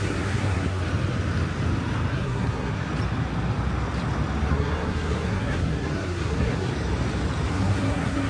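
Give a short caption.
Steady city road traffic: the continuous low rumble of passing vehicles' engines and tyres.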